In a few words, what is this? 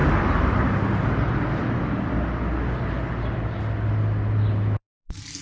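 dough mixer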